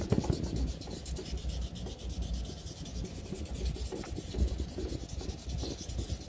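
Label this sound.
blending stump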